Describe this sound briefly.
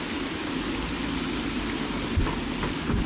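Road traffic passing a parked car.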